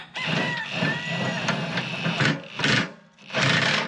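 Cordless impact wrench hammering a tooth bar bolt tight: one long run of rapid hammering with a motor whine, then three short bursts as the bolt seats.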